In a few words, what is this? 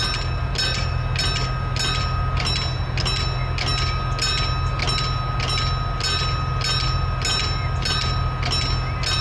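crossing bell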